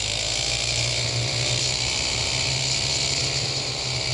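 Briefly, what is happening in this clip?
Go-kart engine running hard on track, its pitch falling and climbing again several times as it slows for corners and accelerates out, over a steady rushing hiss.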